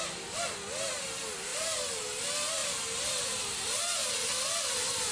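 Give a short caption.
FPV quadcopter's motors and propellers whining.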